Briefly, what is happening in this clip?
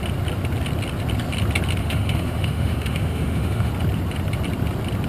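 Small outboard motor running steadily at low speed with a low hum as the boat idles along.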